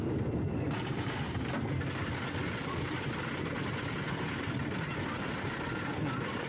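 Wooden roller coaster climbing its lift hill: the lift chain and anti-rollback ratchet clattering rapidly and steadily under the train. The clatter gets sharper about half a second in.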